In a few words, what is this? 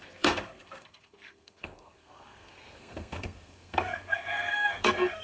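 rooster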